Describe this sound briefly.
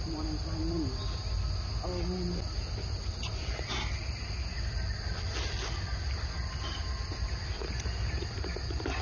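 Insects droning in one steady high-pitched chorus over a low steady rumble, with a few faint clicks.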